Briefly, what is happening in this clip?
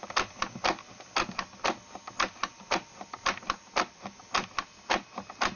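Plastic clicking and clacking from a working BMW R90S engine model kit as its timing gears and rocker arms turn.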